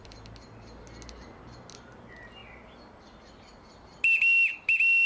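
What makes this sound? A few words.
drill, whistle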